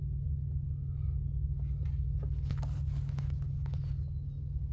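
Steady low hum of a vehicle cabin, with faint clicks and rustles from about two seconds in.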